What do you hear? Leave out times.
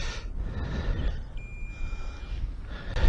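Wind rumbling on the microphone, with a man's heavy breathing heard as three short rushes of breath.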